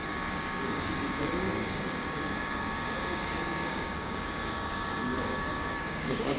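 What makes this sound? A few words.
electric trimmer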